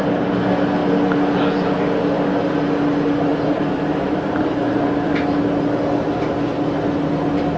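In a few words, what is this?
laundry machine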